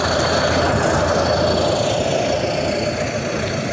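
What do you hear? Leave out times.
A motor vehicle engine running steadily, its sound slowly fading.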